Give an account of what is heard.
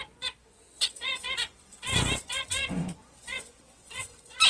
Sound effects > Animals
Songbirds - Zebra Finch; Two Finches Chirping and Flapping Wings
Two zebra finches chirp and flutter in cage.
birds, zebrafinch, finch